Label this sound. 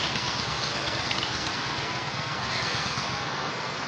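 background noise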